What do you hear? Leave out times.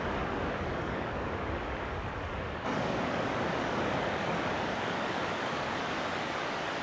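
Steady rushing noise of surf breaking on a sandy beach, mixed with wind on the microphone.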